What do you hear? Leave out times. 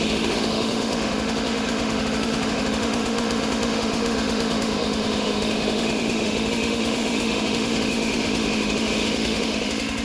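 Bobcat E35 mini excavator's diesel engine running as it handles a heavy locust log.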